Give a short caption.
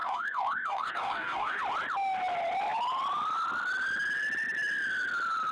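Ambulance siren, heard from inside the cab.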